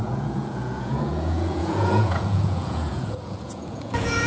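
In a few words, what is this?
police siren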